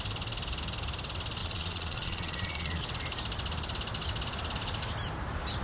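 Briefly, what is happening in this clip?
Outdoor nature ambience with birds: a steady low rumble and hiss, with scattered short bird chirps.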